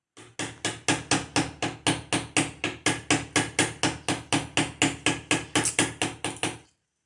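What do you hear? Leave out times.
Cauliflower being sliced against a boti, the upright curved floor blade.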